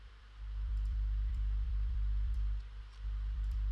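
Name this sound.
computer mouse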